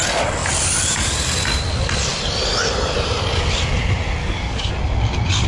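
Radio-controlled car driving on asphalt: a thin motor whine over a steady hiss of tyre and outdoor noise, with scattered sharp clicks.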